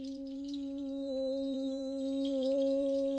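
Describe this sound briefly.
A woman's voice holding one long sung note, steady in pitch and swelling louder.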